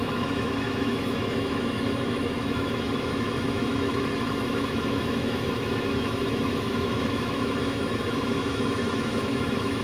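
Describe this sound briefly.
Handheld butane torch burning with a steady, unchanging flame-jet rush and a low hum in it.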